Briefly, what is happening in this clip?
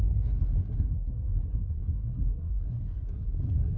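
Subaru Legacy GT-B's twin-turbo flat-four and road noise heard from inside the cabin while driving: a steady low rumble.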